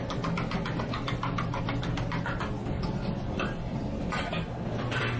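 A rapid run of sharp clicks or taps, about eight a second, that stops after two or three seconds and gives way to three single clicks spaced about a second apart, over a steady low hum.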